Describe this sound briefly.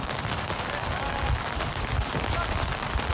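Rain falling.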